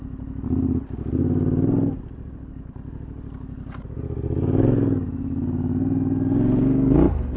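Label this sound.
motorcycle engine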